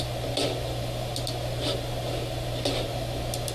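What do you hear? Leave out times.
Computer mouse clicking: scattered single and double clicks.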